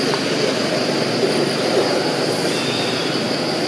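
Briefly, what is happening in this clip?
Outdoor ambience: a steady high-pitched insect drone over constant background noise.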